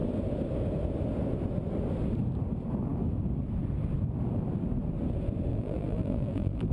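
Wind buffeting the microphone of a wrist-mounted camera during a tandem parachute descent under open canopy: a steady, loud, deep rush of air. It dips briefly near the end, with a couple of faint clicks.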